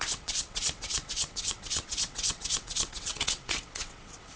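A deck of divination cards being shuffled by hand: a quick, even run of soft card flicks, with a brief pause near the end.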